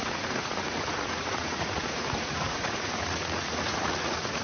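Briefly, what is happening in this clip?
Heavy rain falling steadily on pavement and road, a continuous hiss.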